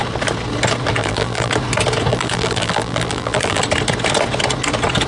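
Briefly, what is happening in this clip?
Typing on a computer keyboard.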